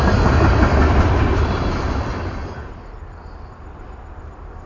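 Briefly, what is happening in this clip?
A CSX GE diesel freight locomotive sounds its multi-note air horn in two long blasts.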